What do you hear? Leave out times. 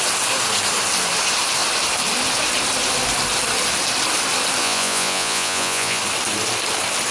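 Heavy rain falling steadily: a dense, even hiss of drops splashing on wet ground and a paved porch floor.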